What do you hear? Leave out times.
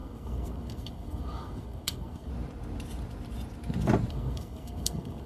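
Plastic parts of a Transformers Earthrise Thundercracker action figure being handled and folded by hand during transformation: faint rustling with a few sharp clicks of joints and panels snapping into place.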